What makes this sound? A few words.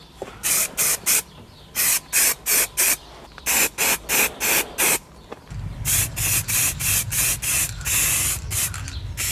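spray paint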